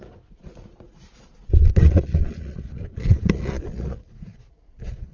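Cardboard box being handled. Starting about a second in, there are a couple of seconds of scraping and rustling, with sharp clicks, and a single knock follows near the end.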